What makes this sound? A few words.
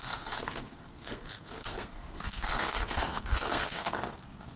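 paper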